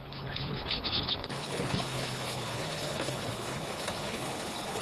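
A pencil held in a wrench being run along a van's inner wall to scribe its outline onto a plywood top, heard as a faint scraping with four light clicks spread through.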